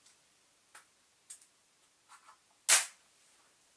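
A small screwdriver working at the lid of a container of gear grease: a few light clicks, then one loud sharp click about three seconds in.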